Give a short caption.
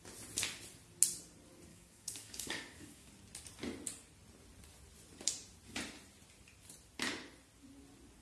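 Kittens playing with a feather wand toy: a dozen or so faint, short rustles and light taps, irregularly spaced, from paws scrambling on tile and rug and the feathers swishing.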